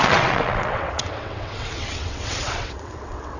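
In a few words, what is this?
firecracker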